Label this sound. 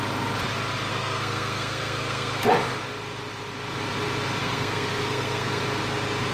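motor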